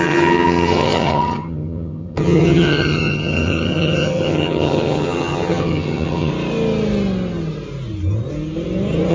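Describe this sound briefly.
Dodge Charger Daytona 392's 6.4-litre HEMI V8 revved hard again and again in short rising-and-falling blips while spinning its rear tyres in a smoky burnout, with brief lulls between runs.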